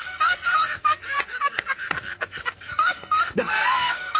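Men laughing loudly in high-pitched, rapid bursts, with several sharp smacks among the laughs.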